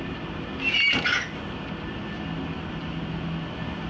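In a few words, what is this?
replenisher unit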